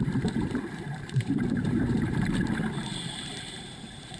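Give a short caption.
Scuba diver breathing through a regulator underwater.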